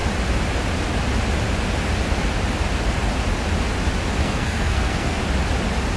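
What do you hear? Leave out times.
Waterfall's steady rush of falling water, an even, unbroken noise heaviest in the low end.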